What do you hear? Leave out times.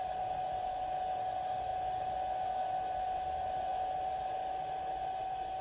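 Hair dryer running to heat the double-sided tape under a phone's back cover.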